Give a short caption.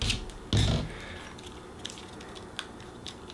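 Light clicks and taps from a screwdriver working on a laptop hard drive and its metal tray as the tray screws come out.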